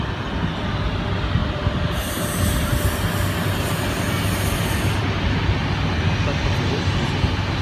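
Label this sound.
bus engine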